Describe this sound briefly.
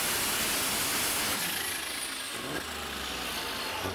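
Super Stock/Pro Stock class pulling tractor's engine at full throttle, dragging the weight sled.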